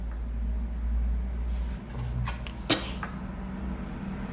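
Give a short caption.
Dominoes being stood up one at a time on a wooden tabletop: a few light clicks in two small groups, over a low steady room hum.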